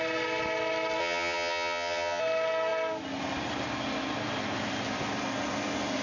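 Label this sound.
freight train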